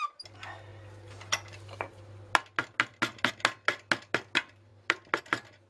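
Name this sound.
metal hand tool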